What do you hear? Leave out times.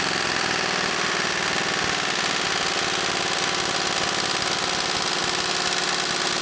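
Impact wrench hammering continuously against a torque-test dyno through a thin-wall 12-point chrome impact socket.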